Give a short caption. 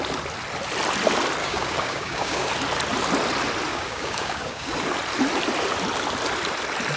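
Small waves lapping and splashing against the shore.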